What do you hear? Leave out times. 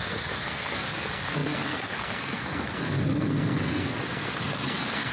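Heavy rain falling steadily on pavement.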